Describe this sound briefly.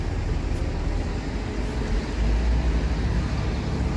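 Low steady rumble of a diesel train approaching slowly in the distance, mixed with wind on the microphone.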